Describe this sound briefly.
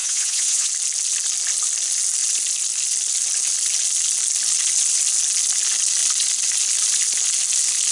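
Breaded pieces deep-frying in a pan of hot oil: a steady, high hissing sizzle with fine crackling.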